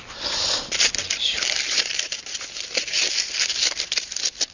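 Aluminium foil crinkling and tearing in a dense run of sharp crackles as gloved hands unwrap a foil-wrapped sweet potato baked in the campfire.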